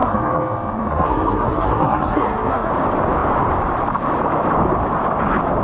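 Surfboard planing across a wave: a steady, low rush of water spray mixed with wind noise on the action camera's microphone.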